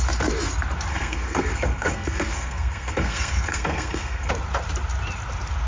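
Scattered light clicks and taps, irregular and several a second at times, over a low steady rumble.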